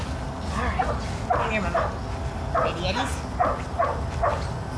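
A dog barking in a steady string of short, high yips, two or three a second.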